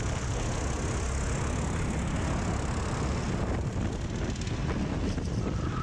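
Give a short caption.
Race kart engine running at speed under steady throttle, heard from the kart itself with heavy wind rumble on the onboard microphone.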